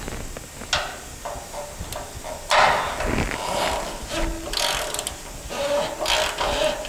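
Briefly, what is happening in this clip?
Socket wrench ratcheting in short, irregular strokes, with light clinks of tools and hardware against the steel chassis frame as bolts are run in; a couple of sharper clicks stand out.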